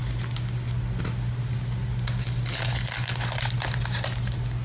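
Wax-paper trading-card pack wrapper crinkling and tearing, in a cluster of crisp rustles from about two seconds in, over a steady low hum.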